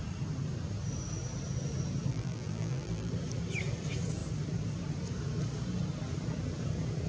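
Steady low background rumble, with a few short high-pitched chirps about three and a half seconds in.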